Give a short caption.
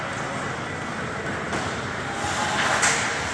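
Ice hockey rink ambience during a game: a steady wash of noise with faint distant voices and a few sharp knocks from play on the ice.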